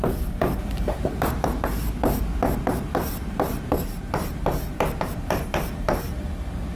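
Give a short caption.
Chalk writing on a blackboard: quick runs of sharp taps and short scrapes as each symbol is written, with brief pauses between strokes.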